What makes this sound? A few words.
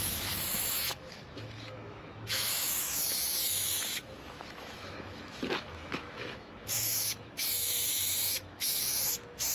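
spray paint can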